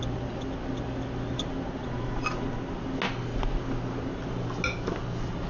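Light ticks and two sharp clicks, about three and four and a half seconds in, from handling at a shop counter, over a steady low hum.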